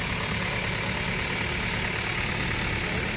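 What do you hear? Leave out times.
Diesel engine of a loaded box truck idling steadily.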